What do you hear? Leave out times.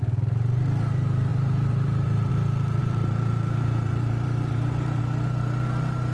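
Motorcycle engine running steadily while being ridden, heard from the rider's seat, with a faint steady whine above the engine note.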